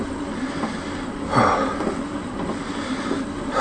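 A man breathing hard while pedalling an exercise bike: two short, breathy exhales about two seconds apart over faint background noise.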